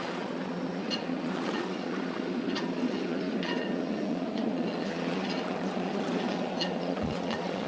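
Harbour water ambience: small splashes and lapping of water around dock pilings and moored boats. Under it runs a steady low motor drone.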